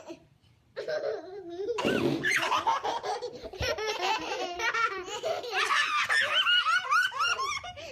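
Young children laughing hard: high-pitched giggles in quick waves, starting about half a second in.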